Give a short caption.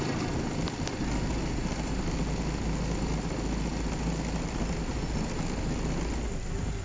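Street traffic with motorcycle engines running and passing close by, along with people's voices.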